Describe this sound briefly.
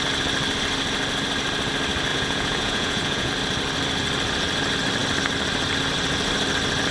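Helicopter in flight heard from inside the cabin: a steady engine and rotor drone with a constant high whine.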